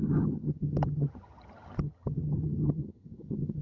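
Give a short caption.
A rushing creek heard through a waterproof camera's microphone held underwater: a loud, muffled low rumble.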